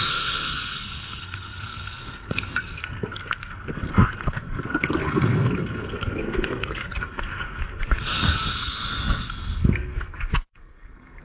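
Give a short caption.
Scuba diver breathing through a regulator underwater.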